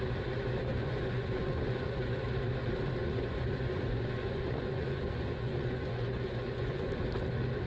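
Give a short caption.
Steady wind rush and road noise picked up by a bicycle-mounted camera riding at speed, with motor traffic on the road.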